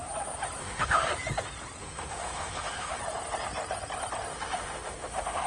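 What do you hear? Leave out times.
Small electric RC cars driving across a grass lawn, their motors whining faintly and sweeping up and down in pitch a few times as they speed up and slow.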